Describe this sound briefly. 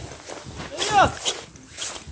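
Footsteps crunching through deep snow, an irregular run of short crunches, with faint voices of a group now and then.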